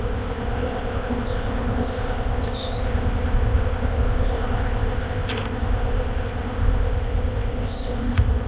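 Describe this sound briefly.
Honeybees humming from an opened hive full of bees, a steady buzz with a low drone. A few sharp clicks come through over a low rumble.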